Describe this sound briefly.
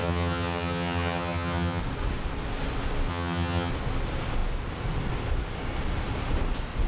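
Mercedes-Benz city bus driving through heavy rain, heard from the driver's seat: a steady engine and road rumble under a constant hiss of rain and water spraying from the tyres on a flooded road.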